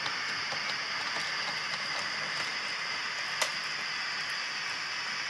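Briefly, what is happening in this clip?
00-scale model trains running on a layout.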